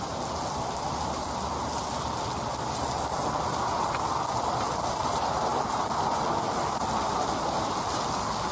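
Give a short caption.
Tomatoes and spices sizzling in a steel wok on a wood-burning stove.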